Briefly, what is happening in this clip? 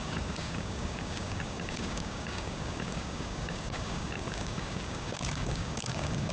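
Scattered clicks of a laptop's keys and trackpad over a quiet room.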